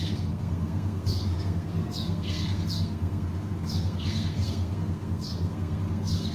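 Eurasian tree sparrows chirping: a dozen or so short chirps, each falling in pitch, coming irregularly about one or two a second. A steady low hum runs underneath.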